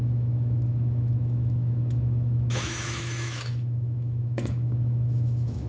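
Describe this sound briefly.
A steady low machine hum runs throughout.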